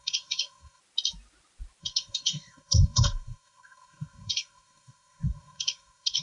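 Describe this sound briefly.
Computer mouse clicking faintly and irregularly, single clicks and quick double clicks, as CAD sketch geometry is placed. A couple of dull knocks.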